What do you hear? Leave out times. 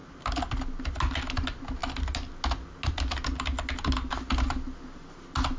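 Typing on a computer keyboard: a quick, uneven run of keystrokes entering a login password.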